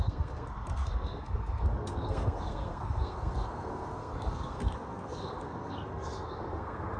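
Small birds chirping in many short, quick calls, over footsteps on a tarmac path and a low, unsteady rumble.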